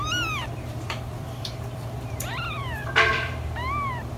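Newborn kittens mewing: three short, high calls that rise and fall, near the start, about two seconds in and about three and a half seconds in. A sharp click about two and a half seconds in is the loudest sound.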